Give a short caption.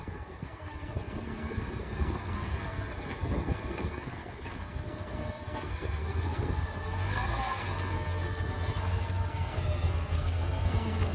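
Motor grader's diesel engine running steadily with a deep rumble as the machine moves along, grading a dirt road.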